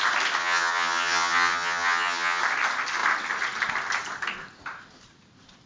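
Audience applauding, the clapping dying away about four and a half seconds in.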